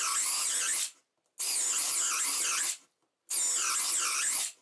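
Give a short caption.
Parkside Performance PBSPA 12 B2 12-volt brushless cordless drill boring hole after hole.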